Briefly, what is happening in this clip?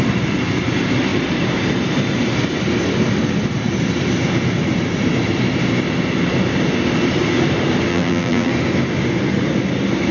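Long freight train of covered sliding-wall wagons and flat wagons rolling past behind an electric locomotive: a steady, loud rumble and clatter of steel wheels on the rails.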